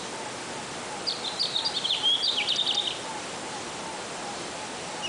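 A songbird sings one quick twittering phrase of rapid high notes lasting about two seconds, starting about one and a half seconds in, with a single short note near the end. A faint, evenly spaced series of lower notes carries on underneath.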